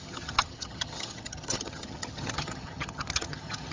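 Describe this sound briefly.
Plastic packet crinkling as it is handled close by, with irregular sharp crackles.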